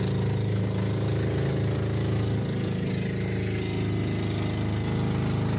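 Diesel engine of a motorized outrigger boat running steadily while under way.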